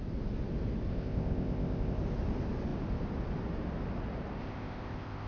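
Ocean surf breaking and washing up a gravel beach, a continuous rushing wash that swells a little about one and a half seconds in.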